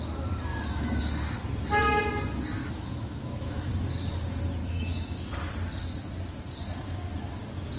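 Birds chirping at short, regular intervals over a steady low hum, with one brief, louder pitched call about two seconds in.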